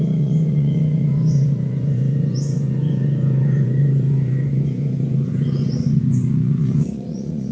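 Short, high chirps from small birds, scattered over a loud, steady low drone that drops in level about six and a half seconds in.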